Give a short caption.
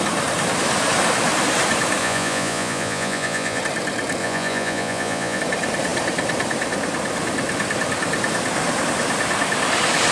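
Small boat's outboard motor running steadily under the hiss of surf, with waves breaking loudly over and around the boat several times.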